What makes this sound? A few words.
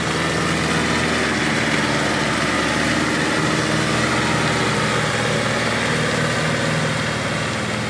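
vehicle engine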